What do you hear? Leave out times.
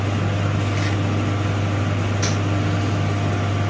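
Steady low mechanical hum, like a running fan or ventilation unit, with a handful of faint ticks scattered through it.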